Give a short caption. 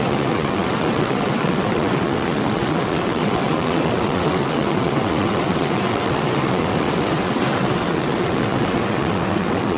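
Mediterranean sea waves breaking and washing over a rocky shoreline: a steady, unbroken rush of surf and foam.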